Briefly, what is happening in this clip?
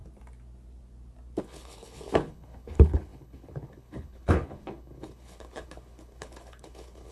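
Unboxing handling noise from a cardboard box and its foam insert.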